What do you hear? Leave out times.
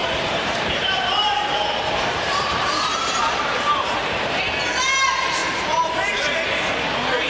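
Boxing-hall ambience during a round: a steady murmur of spectators with scattered shouted voices, and a few short sharp impacts from the fighters' exchange in the ring.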